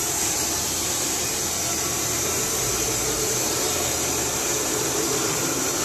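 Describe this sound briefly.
Carpathian SM 110 manual band sawmill running on its 11 kW electric motor, the band blade cutting steadily through a log with a high hiss.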